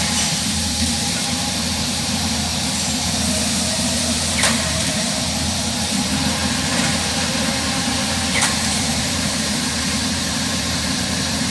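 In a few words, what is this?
factory machinery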